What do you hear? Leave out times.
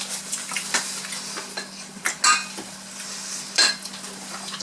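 Knife and fork clinking and scraping on a dinner plate.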